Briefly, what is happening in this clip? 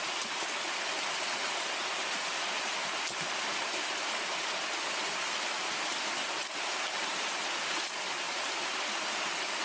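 Fast mountain stream running over rocks with white water, a steady loud rushing.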